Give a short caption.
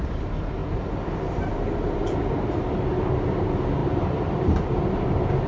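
Interior of a Bombardier R62A subway car as the train rolls into a station and slows to a stop: a steady rumble of wheels and running gear, with a few light clicks.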